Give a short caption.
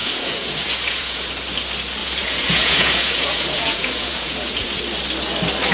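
Steady sizzling hiss of food frying on a kitchen stove, with a few light knocks of dishes.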